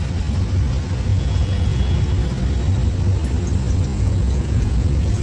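Steady low rumble of an indirect-direct evaporative cooling (IDEC) air-handling unit running, its belt-driven fan moving air through the filters and heat exchanger.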